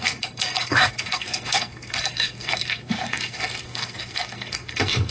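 Irregular light clicks and clatter of 3D-printed plastic winch parts being handled and fitted together: the spool with its gear being worked into its mounting bracket. The sharpest clicks come about a second in and just before two seconds.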